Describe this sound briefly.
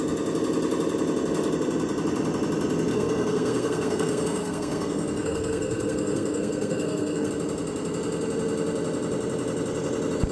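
Common rail injector test bench running under test: its drive motor and CP1 high-pressure pump give a steady hum with a rapid, even pulsing.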